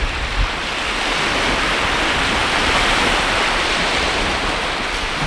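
Steady rush of waves washing on a beach, a little louder in the middle.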